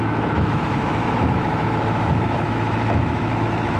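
Transit mixer truck's diesel engine running steadily, together with the rushing hiss of the mixer's high-pressure water hose spraying a motorcycle.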